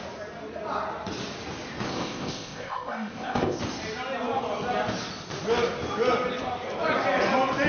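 Several voices talking at once in a boxing gym, with occasional short thuds from sparring in the ring.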